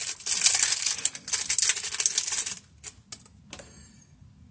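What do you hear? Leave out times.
Plastic wall cover plate on a GFCI receptacle clicking and scraping as it is handled and seated.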